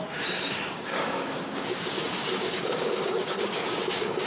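Cloth rubbing Autosol metal polish over the soot-blackened base of a stainless steel billy can, a steady scratchy rubbing.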